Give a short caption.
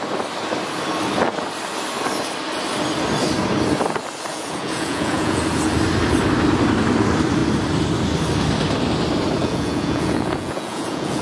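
Freight train of autorack cars rolling past: a steady rumble and rattle of steel wheels on the rail, with repeated clacks as the wheels pass over rail joints.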